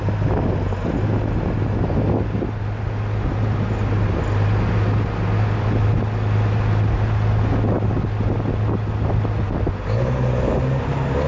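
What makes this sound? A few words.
tractor engine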